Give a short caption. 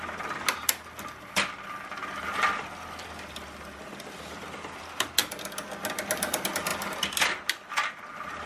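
Homemade velomobile's chain drivetrain turning on the stand: the chain runs steadily over the chainring and front derailleur with a constant whine, broken by sharp clicks and a quick rattle of clicks as the front derailleur is shifted. It runs quietly and smoothly.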